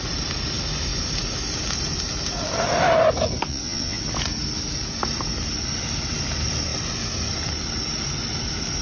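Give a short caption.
Small hand-held firework burning.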